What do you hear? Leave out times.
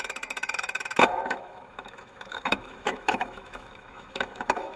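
Cyclocross bike riding over bumpy grass and dirt, heard from a camera on the seat stay: a steady rumble of tyres and rattling drivetrain with occasional sharp knocks over bumps.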